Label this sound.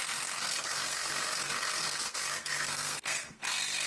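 cordless drill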